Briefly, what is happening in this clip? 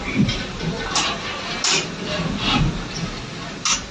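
About seven sharp plastic clicks at uneven spacing as the switches and casing of a just-reassembled desktop laminator are worked to switch it on for a test.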